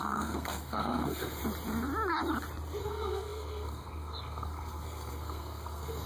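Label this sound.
puppy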